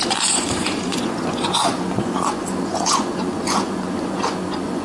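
Biting and chewing on a piece of deep-fried turkey, with several sharp crunches spread through the chewing.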